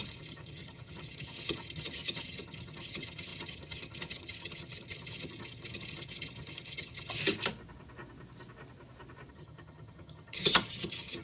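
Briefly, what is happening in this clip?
Mostly quiet room tone with a faint hiss and a few scattered short clicks and knocks.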